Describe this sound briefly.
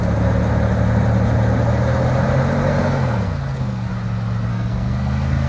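Ram 1500 pickup's engine working hard to pull the truck through deep mud with its wheels spinning.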